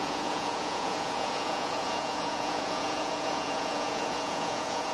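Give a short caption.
HDPE plastic granule-making machinery running steadily: extruder and strand pelletizer giving an even, loud mechanical whir with a few constant whining tones in it.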